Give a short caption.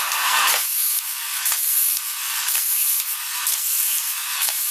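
Hypertherm Powermax 45 plasma torch on a CNC table cutting steel plate: a loud, steady hiss of the arc and air jet.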